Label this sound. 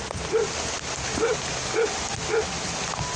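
dog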